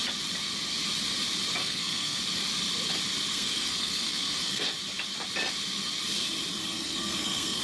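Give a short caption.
Large sawmill band saw running steadily and cutting lengthwise through a log on the carriage: a continuous, high-pitched rasping noise, with a few light knocks.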